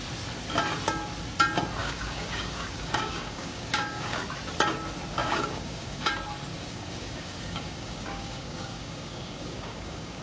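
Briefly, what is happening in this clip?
Chicken pieces frying in oil in an aluminium pot, sizzling steadily, while a metal ladle stirs them.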